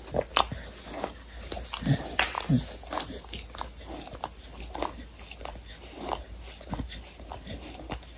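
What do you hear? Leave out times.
Border collie chewing and crunching on something hard.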